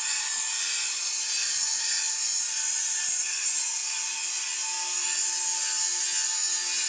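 Steady, high-pitched hiss of a power tool grinding metal, with a faint steady whine under it.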